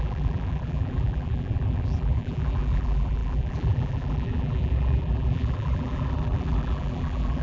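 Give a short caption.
Semi truck's diesel engine running with road noise, heard inside the cab while driving, as a steady low rumble.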